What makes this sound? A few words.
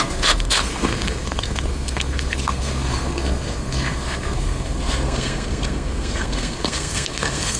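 plastic packaging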